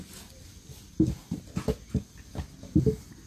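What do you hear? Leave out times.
Wooden rolling pins knocking and rolling over flatbread dough on metal trays: a dozen or so short, uneven dull knocks.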